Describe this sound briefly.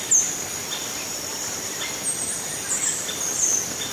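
Tropical rainforest dawn chorus: many birds chirping and calling over a steady high insect drone.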